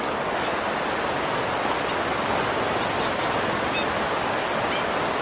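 Two-barred crossbill giving three short, soft calls in the second half, over a steady background hiss.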